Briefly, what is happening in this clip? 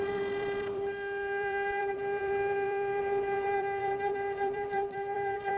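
AKM3015 CNC router's spindle running with a steady high whine while its bit carves a wooden cylinder turning on the rotary axis.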